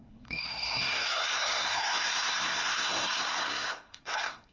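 Power drill boring a pilot hole into a plastic toilet closet flange: the motor spins up with a rising whine about half a second in, runs steadily for about three seconds, then stops, with one short burst of the drill just before the end.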